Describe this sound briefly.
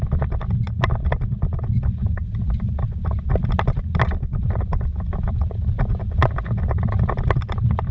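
Vehicle jolting fast over a rocky dirt trail, heard inside the cabin: a dense low rumble with frequent sharp knocks and rattles.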